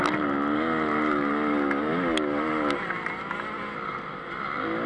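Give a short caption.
Honda CRF 250 single-cylinder four-stroke motocross engine heard onboard under race throttle, its pitch rising and falling again and again as the rider opens and closes the throttle through the gears. Steady wind noise runs under it, with a few sharp clicks.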